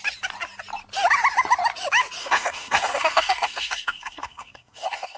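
A crowd of birds calling at once: many short, overlapping calls that rise and fall, several a second. They get louder just past half a second in and stop abruptly at the end.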